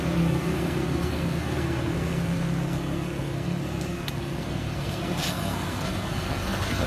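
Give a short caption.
Road traffic passing.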